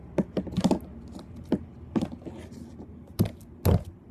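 Sticky purple slime being pulled up off a tabletop and slapped back down on it: a string of irregular sharp slaps and sticky pops, the loudest about four seconds in. The slime is still sticky and clings to the hand.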